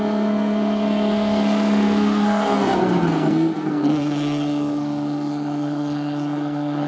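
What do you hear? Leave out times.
Alfa Romeo GTV6 race car's V6 engine passing by at a steady, loud note.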